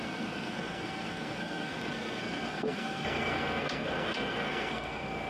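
LS compact tractor's diesel engine idling steadily, with four sharp metallic clacks in the second half from the loader's skid-steer quick-attach latches being worked.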